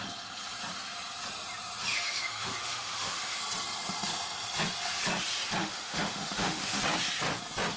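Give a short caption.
GWR 4300 class 2-6-0 Mogul steam locomotive no. 5322 approaching and running past slowly under steam.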